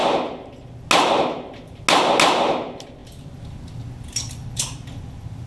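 Five shots from .22 Walther GSP target pistols, each a sharp crack with a short echoing tail off the range walls: two close together, a single one about a second later, then another quick pair. A few fainter clicks follow about four and a half seconds in.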